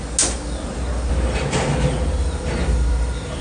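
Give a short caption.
Small metal parts of an old Primus kerosene stove handled and worked with hand tools on a workbench.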